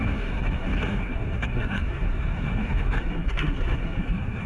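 Wind buffeting the microphone of a camera on a road bike descending at speed: a steady, low rumble of noise.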